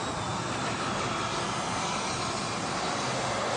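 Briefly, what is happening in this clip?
Army tank running and moving on its tracks: a loud, steady mechanical rumble and clatter with a faint whine that slides up and down in pitch.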